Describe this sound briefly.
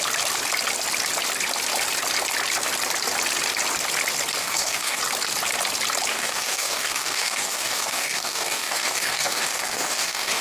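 Copper tree water feature running: dozens of thin streams of water trickling from its copper leaves and splattering down into the base, a steady, even sound.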